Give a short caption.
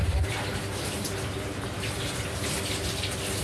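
Water running steadily, with a low steady hum underneath.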